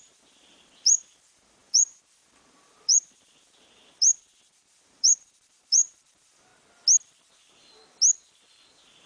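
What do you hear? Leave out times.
An ốc mít decoy bird calling.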